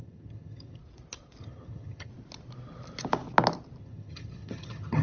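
Lock picks clicking inside a Ruko brass padlock, with a cluster of louder metallic clicks about three seconds in as the shackle comes open and the tools are set down. A low voice starts near the end.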